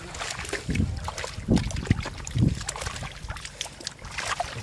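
Hands working in shallow muddy water, making irregular small splashes and sloshes with a few soft thuds.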